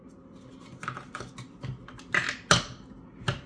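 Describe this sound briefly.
Plastic clicks and knocks of a Keurig single-serve coffee brewer being loaded with a K-cup pod and its lid handled. The clicks are irregular, a handful of them.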